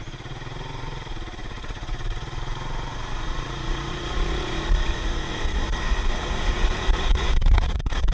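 Motorcycle engine pulling away and accelerating, its pitch rising a few seconds in, heard through an action camera's built-in microphone. A low rumble grows stronger as speed builds.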